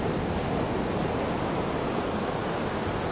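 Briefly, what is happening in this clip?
Ocean surf.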